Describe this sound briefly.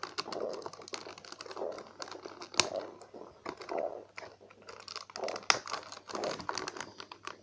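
Clear plastic blister packaging crinkling, crackling and clicking as it is bent and pulled away from its cardboard backing to free a toy, with many short sharp clicks.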